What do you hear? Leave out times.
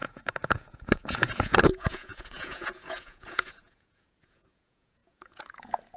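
Handling noise and stream water: a dense clatter of knocks and scrapes against the camera's mic, with water sloshing and splashing as a caught brown trout is handled at the water's surface.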